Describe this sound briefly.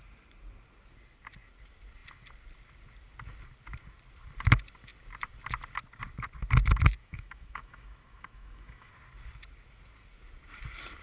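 Snowboard sliding over hard, wind-packed snow.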